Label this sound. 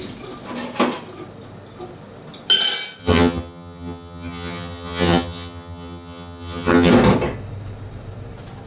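dishes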